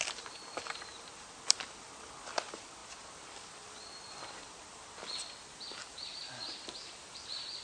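Footsteps on a forest floor of dry twigs and needle litter, with a few sharp snaps in the first three seconds. Then a small bird gives a quick series of short, high chirps.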